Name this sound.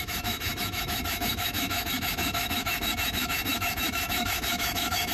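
scrubbing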